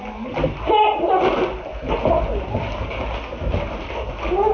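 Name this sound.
children's voices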